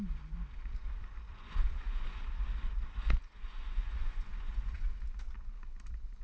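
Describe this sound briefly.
Wind buffeting a helmet-mounted microphone and tyres hissing over a dirt trail during a fast mountain bike descent.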